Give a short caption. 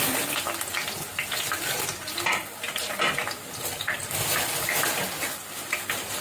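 Bachka (a green-chickpea and rice-batter fritter) sizzling and crackling in hot oil in a pan, fried through and ready to lift out. A few sharper clicks stand out.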